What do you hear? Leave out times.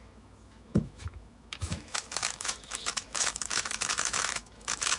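A 3x3 speedcube being turned rapidly by hand in a timed solve.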